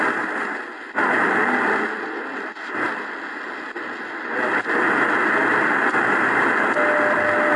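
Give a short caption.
Shortwave static and hiss from the XHDATA D-901 portable radio's speaker as it is tuned up the band, the noise dropping out briefly at each tuning step.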